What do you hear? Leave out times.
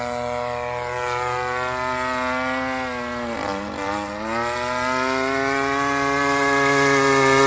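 Radio-controlled aerobatic model plane flying, its engine and propeller droning.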